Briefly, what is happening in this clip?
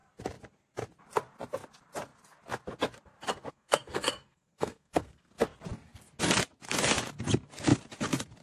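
Hands stocking a refrigerator.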